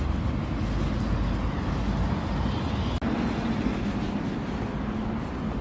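Steady low rumble of outdoor city noise, breaking off for an instant a little over two and a half seconds in.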